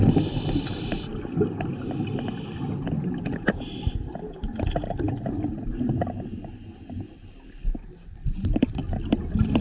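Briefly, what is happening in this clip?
Scuba diver breathing through a regulator underwater: a short high hiss on each inhale and a low bubbling rumble of exhaled bubbles, about six breaths.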